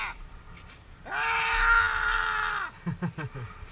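A person's long held shout, steady in pitch for about a second and a half before dropping off, with a few short vocal sounds around it.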